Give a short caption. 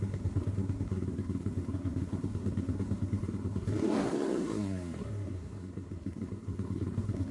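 Full-competition-tuned Kawasaki KLX single-cylinder trail bike engine idling.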